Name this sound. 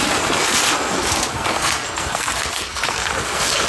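ocean waves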